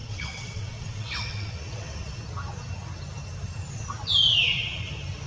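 Newborn kittens squeaking: several short, high, falling squeaks, with a louder, longer one about four seconds in, over a steady low hum.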